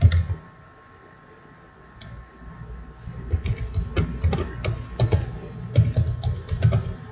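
Typing on a computer keyboard: a few clicks just after the start, then a quick, steady run of keystrokes through the second half.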